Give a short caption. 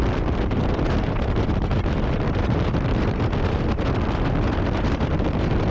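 Motorcycle engine running as the bike gets under way.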